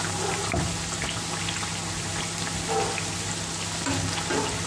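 Rice-flour pitha deep-frying in hot oil in a frying pan, second side down: a steady sizzle with scattered small crackles, and one sharper tap about four seconds in.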